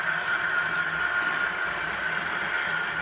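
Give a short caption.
Model railway Class 221 Voyager unit running out along the track.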